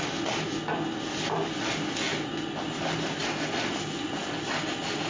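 Kitchen knife sawing through a half-baked frisa, a ring of durum-wheat bread with a firm crust, in a series of quiet rasping strokes.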